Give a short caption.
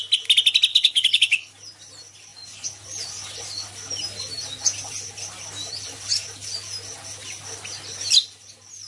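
Caged cucak kombo singing: two loud runs of rapid repeated chirps.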